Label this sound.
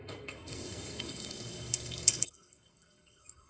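stove igniter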